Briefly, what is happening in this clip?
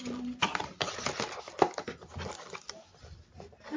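Cardboard phone box being handled, with paper flaps and the inner tray rubbing and clicking against each other.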